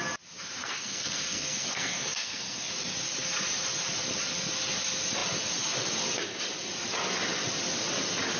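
Forge-shop machinery noise: a steady hiss with scattered metallic knocks. It cuts off abruptly near the end.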